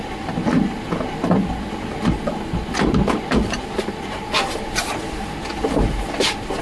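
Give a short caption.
Irregular light knocks and clicks of hands handling cables and parts inside an opened LED TV, about ten in all.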